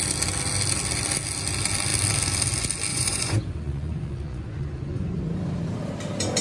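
Stick (electrode) arc welding on a steel truck rim: a broad crackling hiss over a steady low rumble. About halfway through, the hiss cuts off abruptly and the rumble goes on alone.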